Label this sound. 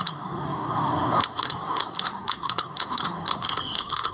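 sewing machine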